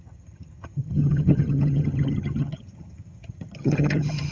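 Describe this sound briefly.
Underwater, a scuba diver breathing through a regulator: a short hissing inhale.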